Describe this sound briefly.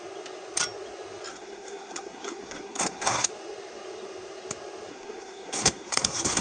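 Stick-welding arc from a cheap Wert Mini 200 inverter running a 2.5 mm electrode at about 70 A on a steel pipe: a crackling hiss.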